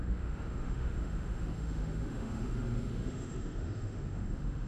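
Steady road traffic passing on a wet city street: a continuous rumble of engines and the rush of tyres on wet asphalt.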